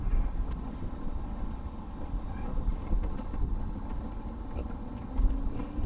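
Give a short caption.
Wind buffeting the microphone: a loud, uneven low rumble that swells in gusts, a couple of times.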